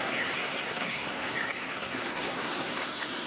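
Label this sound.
water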